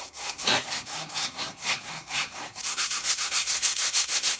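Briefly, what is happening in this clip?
Sandpaper rubbed rapidly back and forth over an old wooden tool handle, the dry scratching of hand sanding.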